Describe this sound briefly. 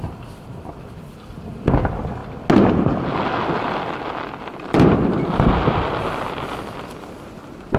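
Aerial firework shells bursting one after another: about a dozen sharp booms, each trailing off in a rolling echo.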